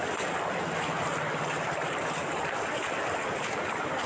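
Floodwater running across a street, a steady rushing wash of noise with scattered small crackles through it.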